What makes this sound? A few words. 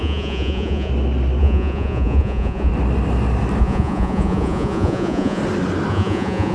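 bus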